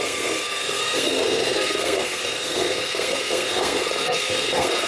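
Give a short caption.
Electric hand mixer running steadily with a thin motor whine, its beaters whipping eggs and sugar in a bowl, with a grainier churning sound that swells and fades several times.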